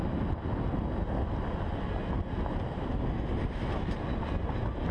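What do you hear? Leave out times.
Steady loud wind rumble on the microphone of a camera riding on a moving golf cart, mixed with the cart's running noise.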